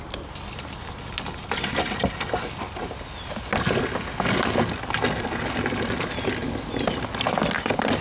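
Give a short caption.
Plastic Coke bottles handled in a water-filled aquarium: irregular knocks and splashy clicks.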